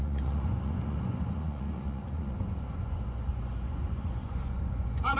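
Truck engine running with a steady low rumble, heard from inside the cab.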